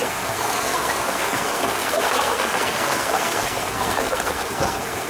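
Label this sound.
sea waves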